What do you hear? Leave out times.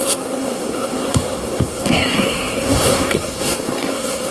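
Honeybees buzzing around an open hive in a steady hum.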